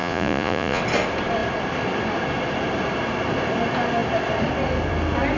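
Steady din of a busy kitchen: several people talking at once over a general hubbub, with a brief clatter of utensils about a second in.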